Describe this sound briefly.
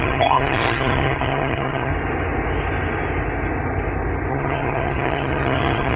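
Kobelco excavator's diesel engine running steadily, heard from inside the cab: a constant low rumble.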